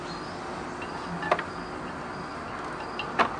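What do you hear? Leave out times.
Loop trimming tool scraping a red stoneware pot turning on a potter's wheel, a steady gritty hiss.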